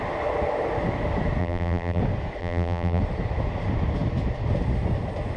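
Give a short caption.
An Indian Railways express train running at speed, heard from an open coach window: the rumble of wheels on the rails mixed with rushing wind.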